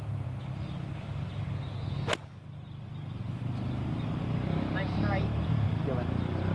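A golf wedge striking the ball on a full stock wedge shot: one sharp crack about two and a half seconds in, over a steady low rumble that starts just after the beginning and cuts off near the end.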